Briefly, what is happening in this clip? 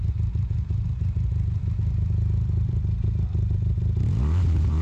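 Benelli TRK 502X's parallel-twin engine idling steadily.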